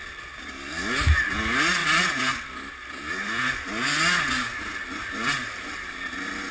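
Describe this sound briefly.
Kawasaki KX100 two-stroke dirt bike engine revving up and down repeatedly as the rider works the throttle, heard from a helmet camera.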